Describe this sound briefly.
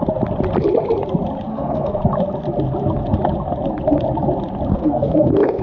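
Muffled underwater sound recorded with the camera submerged: a steady low rumble of water with many scattered clicks and crackles.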